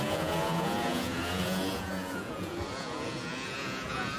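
Classic Vespa scooters' two-stroke engines racing on a dirt track, revving up and down with a wavering pitch that climbs again near the end.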